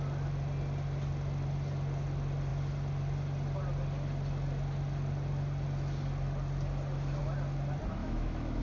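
Bus engine heard from inside the passenger cabin, running with a steady low hum; near the end its note changes suddenly to a different, deeper pitch.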